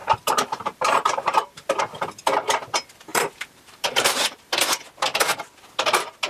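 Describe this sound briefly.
Unistrut panel clamps being loosened and taken apart: hex nuts worked off threaded bolts and steel strut channels shifted, making a rapid, uneven run of metal clicks, scrapes and clanks.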